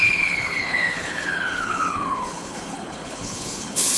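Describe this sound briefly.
JR East E131-series electric train pulling out of the station.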